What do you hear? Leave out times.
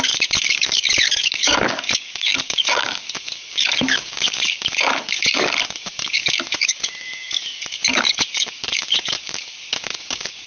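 Click-type torque wrench ratcheting and clicking as the head-stud nuts on a small-block Ford cylinder head are tightened one after another: rapid, irregular metallic clicks throughout. Each sharper click of the wrench marks the set torque (the first 35 ft-lb step) being reached.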